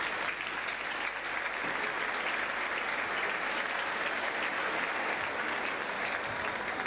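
Audience applauding in a sports hall: many hands clapping in a steady, dense patter.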